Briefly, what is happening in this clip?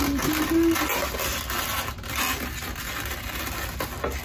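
Twisted latex modelling balloons being handled: rubbery rubbing, squeaks and crinkles under the fingers.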